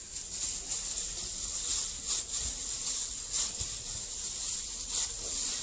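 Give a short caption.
A hand kneading and squeezing flour dough in a stainless steel bowl: soft, irregular rubbing and scraping strokes, over a steady high-pitched background hiss.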